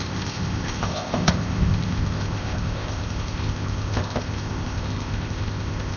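Onion and tomato frying gently in a pan on a low flame: a faint, steady sizzle over a low hum, with a few light clicks as spoonfuls of chilli powder go in.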